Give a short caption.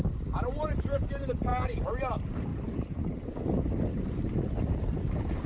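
Wind buffeting the microphone in a steady low rumble over open water.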